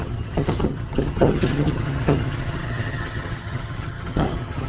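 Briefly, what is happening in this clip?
A few knocks and thumps.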